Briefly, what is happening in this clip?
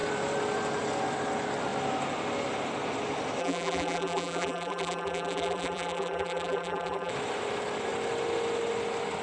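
Diesel engine of a fire department aerial ladder truck idling steadily.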